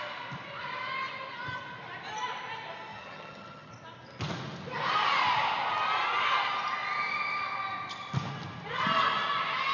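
Volleyball rally on an indoor court: sharp smacks of the ball being struck, about four and a half and eight and a half seconds in, with high squeaking and calls from the players around them.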